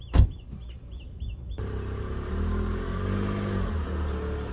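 A single sharp thump and a bird chirping several times in quick succession. After about two seconds the Tata Nexon's engine is heard running, its pitch rising and falling as the car is manoeuvred.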